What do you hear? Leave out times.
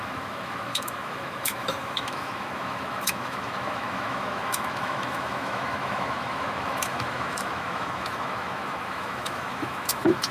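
Eating sounds: scattered wet clicks and smacks of lips and fingers as sauce is licked off the fingers, over a steady background hiss.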